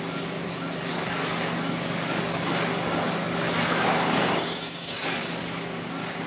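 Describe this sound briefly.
CNC pipe punching machine running: a steady machine hum.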